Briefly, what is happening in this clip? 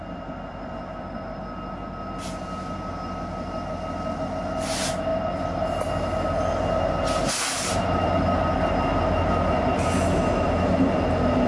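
Norfolk Southern diesel freight locomotives approaching and passing, their engine rumble growing steadily louder.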